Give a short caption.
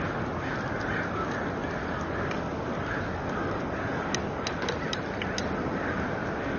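Steady rush of flowing river water, with a few sharp clicks.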